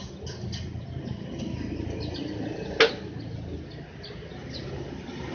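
Outdoor ambience: a steady low hum with faint scattered ticks and chirps, and one sharp click about three seconds in.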